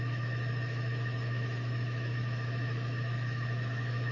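Benchtop bandsaw running with a steady motor hum while a small piece of wood is worked at the blade.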